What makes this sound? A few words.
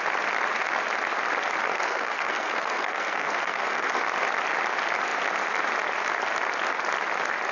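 applause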